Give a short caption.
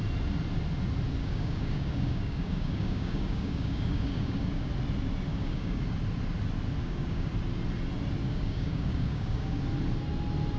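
Steady roar inside the cabin of a Boeing 777-200ER during descent: its Pratt & Whitney PW4090 engines and the rush of air.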